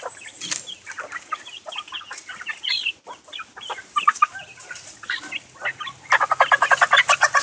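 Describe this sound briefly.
A flock of young chickens clucking and peeping.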